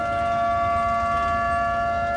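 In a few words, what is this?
siren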